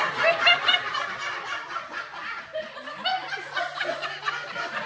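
An audience of several people laughing at a joke's punchline, loudest at first and then slowly tapering into scattered chuckles.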